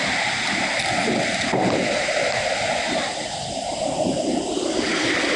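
Steady rush of a waterfall, with a single sharp knock about one and a half seconds in.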